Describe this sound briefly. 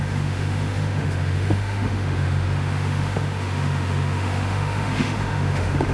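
2024 Toyota Land Cruiser's engine, a 2.4-litre turbocharged four-cylinder hybrid, running at low speed as the SUV crawls off-road.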